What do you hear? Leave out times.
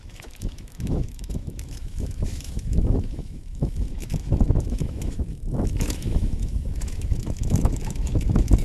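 Mountain bike ridden fast down a dirt forest trail: tyres rumbling and the bike rattling over roots and bumps, growing louder as speed builds.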